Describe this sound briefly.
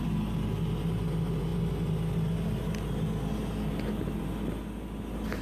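John Deere 75D compact excavator's diesel engine running steadily, heard from inside the operator's cab as a constant low hum. A few light clicks and knocks, from handling in the cab, come through over it.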